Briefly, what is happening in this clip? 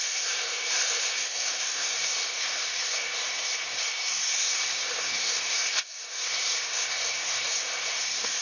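Stick vacuum running steadily with a whine and hiss, its nozzle rubbing over pillow fabric to suck skin cells and debris out of the pillows.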